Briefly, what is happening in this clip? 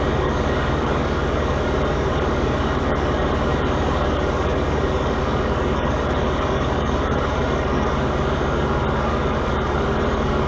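Diamond DA40's piston engine and propeller droning steadily in flight, heard inside the cabin, with airflow noise over the airframe.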